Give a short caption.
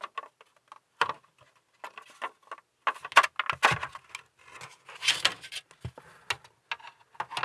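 Plastic ship-model hull parts being handled and test-fitted by hand: light clicks, taps and the rubbing of plastic on plastic.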